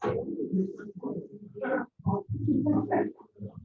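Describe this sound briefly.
Indistinct conversation among people in a room: short spoken phrases with brief pauses between them, too unclear to make out words.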